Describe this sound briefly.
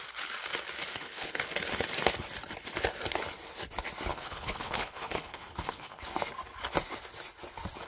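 Brown paper-bag paper being crumpled in the hands, a dense continuous crackling.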